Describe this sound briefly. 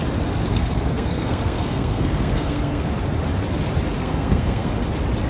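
Busy city street ambience: a steady low rumble of road traffic.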